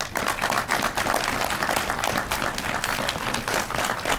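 Audience applauding, a crowd clapping, with a few louder single claps standing out in the first couple of seconds before it settles into a steadier patter.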